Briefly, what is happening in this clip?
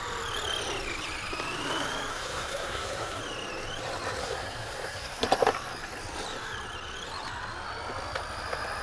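Electric motors of hobby RC cars whining as they drive.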